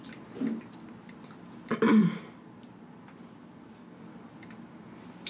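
A woman makes a short throat sound about half a second in and a louder throat-clearing sound about two seconds in, then a sharp click near the end as a spoonful of rice goes into her mouth.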